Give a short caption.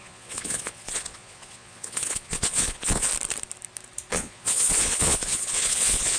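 Plush blanket being handled and unfolded, its fabric rustling and brushing against the phone's microphone in irregular crackling bursts.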